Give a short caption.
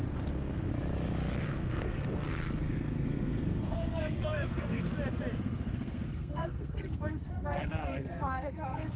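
Dirt bike engine running steadily while riding, a continuous engine drone with rushing noise over it.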